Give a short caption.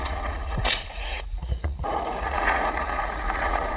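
Skateboard wheels rolling on rough asphalt, a steady rolling noise.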